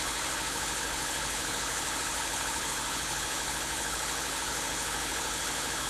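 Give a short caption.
Steady machine hum made up of several constant tones.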